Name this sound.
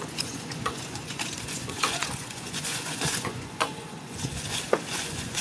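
monkey foraging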